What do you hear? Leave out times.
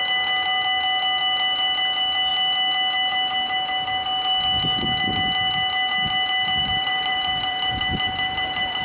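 Electric warning bells of a Belgian level crossing ringing rapidly and steadily while the barriers lift after a train has passed.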